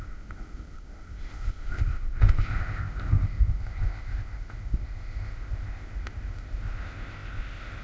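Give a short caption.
Wind rushing over a GoPro's microphone on a fast downhill run on snow, with the hiss and scrape of sliding over the snow.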